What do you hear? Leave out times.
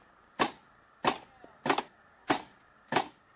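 Hammer peening a scythe blade's edge on an anvil.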